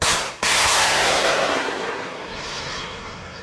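Explosion of an anti-tank round on a live-fire range: two sharp blasts close together, then a long rolling echo that fades over about three seconds.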